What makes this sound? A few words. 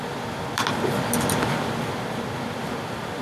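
clicks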